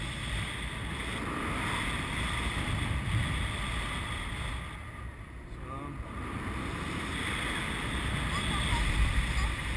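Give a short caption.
Airflow rushing over the camera microphone of a tandem paraglider in flight, swelling and easing in strength several times.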